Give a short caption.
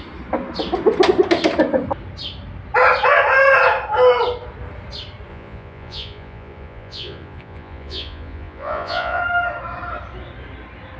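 Aseel rooster crowing.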